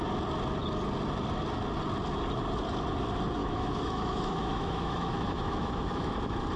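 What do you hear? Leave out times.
Go-kart running flat out around a track, its motor note slowly rising and falling with speed through the corners, over a steady dense rushing noise.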